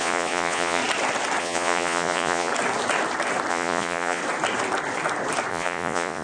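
Audience applauding: dense, even clapping from many hands that dies away near the end.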